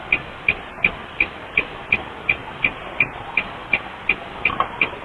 Sound effects > Vehicles
A muffled version of the blinker for switching lanes.